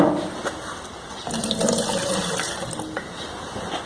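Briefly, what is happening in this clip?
Kerosene solvent sloshing and trickling in a metal paint can.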